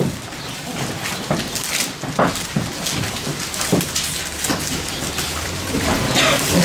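Soft paper rustling and light handling knocks at a pulpit over room tone, with a sharper knock about two seconds in.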